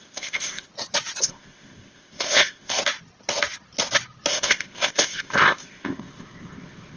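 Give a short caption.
Knife slicing through a peeled apple onto a bamboo cutting board.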